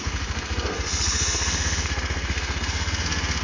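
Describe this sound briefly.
GY6 scooter engine, freshly rebuilt with a 62 mm big bore kit (174cc), starting for the first time.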